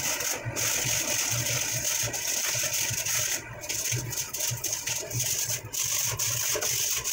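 Aluminium foil crinkling as it is pressed and folded by hand over a flan mould, in faint, irregular crackles and rustles.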